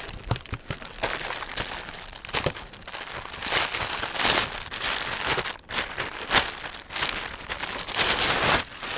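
Clear plastic bag crinkling in irregular bursts as a wrapped baseball glove is pulled out and handled through it, with louder bursts around the middle and near the end.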